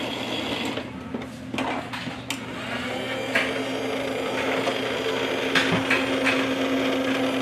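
Small electric motor of a battery-operated toy garbage truck whirring steadily as its lift arm raises and tips the bin, with a few sharp plastic clicks.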